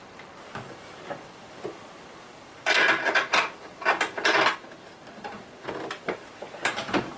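Hand screwdriver driving screws through a fluorescent strip-light fitting into the underside of a shelf: scraping and clicking of the tool and the fitting. A dense burst of rasping comes about three seconds in, followed by scattered clicks and knocks.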